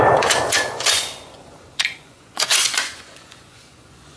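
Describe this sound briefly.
A single 7.7 mm rifle shot from a Type 99 Arisaka.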